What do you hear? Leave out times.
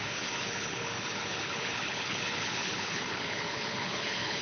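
Two A-10 Thunderbolt II jets' General Electric TF34 turbofan engines running up on the ground close by: a loud, steady jet roar with a high whine. It drowns out the De Havilland Vampire flying past.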